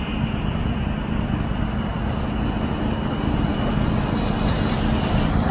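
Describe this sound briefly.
A Translohr rubber-tyred tram approaching, its rumble of tyres and running gear growing steadily louder.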